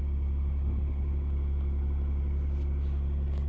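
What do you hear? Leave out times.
Fire truck's Cummins diesel engine idling steadily, a deep even hum.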